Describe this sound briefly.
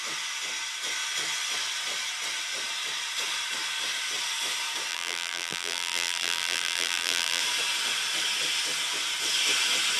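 Avonside 0-4-0 saddle tank steam locomotive, GWR No. 1340 Trojan, pulling away with a train of coaches.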